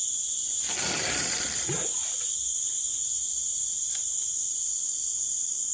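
Steady high-pitched chorus of forest insects, with a brief rushing noise lasting about a second, about half a second in.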